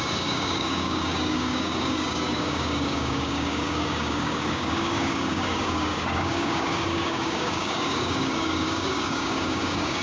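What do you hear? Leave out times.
Fiat-Hitachi FH150W-3 wheeled excavator's diesel engine running under digging load, its note rising and falling as the arm works, over a thin steady high whine.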